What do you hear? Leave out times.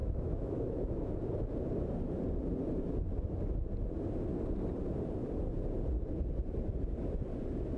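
Widebody twin-engine jetliner's engines at takeoff thrust, a steady low rumble, mixed with heavy wind buffeting on the microphone.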